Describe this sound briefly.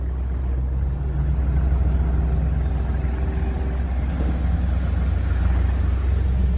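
An engine idling steadily: a constant low hum with faint steady tones above it.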